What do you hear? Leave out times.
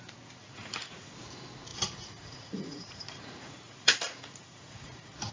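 Small handling noises from removing the old dial cord from a Philips RF8 radiogram chassis: scattered light clicks and rattles of metal parts.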